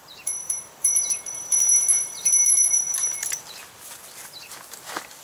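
Small bite-alarm bell on a bottom-fishing rod jingling in a string of quick shakes for about three seconds, then stopping: a fish is biting.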